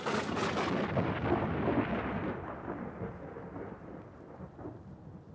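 A sudden crack of thunder that rolls on as a long rumble and slowly dies away.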